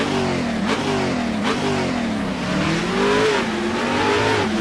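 A car engine revving up and down several times: two quick sharp blips in the first two seconds, then slower, longer swells in pitch.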